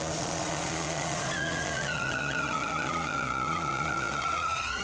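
Car engine held at high revs in a burnout, with the rear tires spinning and squealing from about one and a half seconds in. The engine note drops away near the end.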